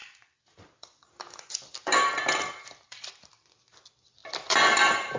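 Hard plastic parts knocking and scraping against each other as a hair dryer is seated onto a wall-mounted plastic holder and its cables are handled. There are light clicks, then two longer scraping rattles, about one and a half seconds in and about four and a half seconds in.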